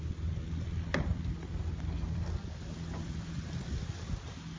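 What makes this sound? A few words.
airplane engine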